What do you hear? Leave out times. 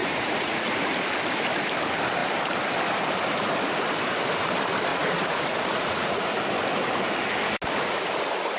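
Shallow, fast river rushing and splashing over rocks, a steady dense rush of water.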